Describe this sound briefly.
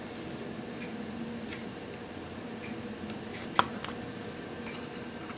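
Scattered small metallic clicks and taps from the steel links of a Twist-O-Flex expansion watch band being worked with a fine screwdriver and tweezers, over a faint steady hum. A few louder clicks stand out among quieter ticks.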